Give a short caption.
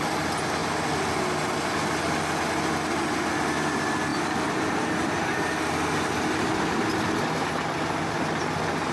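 Heavy diesel earthmoving machinery running steadily, a continuous engine drone with occasional knocks.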